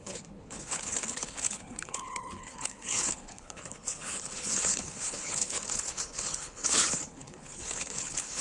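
Plastic packaging crinkling and rustling as a torn plastic mailer bag and a clear plastic knife sleeve are handled and pulled apart, in irregular bursts, with a brief squeak of plastic rubbing about one and a half seconds in.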